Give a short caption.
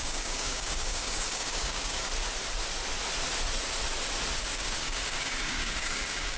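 Grain cart auger unloading shelled corn into a grain trailer, with the John Deere tractor pulling the cart running alongside.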